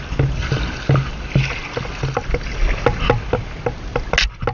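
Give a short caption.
Kayak being paddled on calm sea: paddle strokes splashing and dripping over a steady low rumble, with many sharp clicks and knocks throughout.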